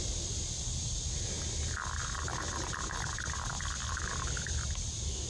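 Water pouring from a black enamel pot onto coffee grounds in a cloth bandana filter, a trickling splash that starts about one and a half seconds in and lasts nearly three seconds.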